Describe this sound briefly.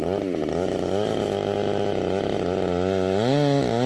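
Stihl 500i chainsaw, a large fuel-injected two-stroke, running. It is blipped up and down several times.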